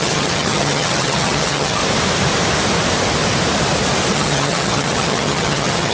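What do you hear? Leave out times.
Floodwater of a swollen river rushing in a torrent: a steady, dense rush of churning water.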